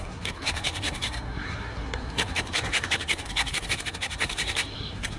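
A lemon being zested on a fine-toothed hand grater (a rasp grater), its peel scraped across the blade in quick, regular scratchy strokes, several a second.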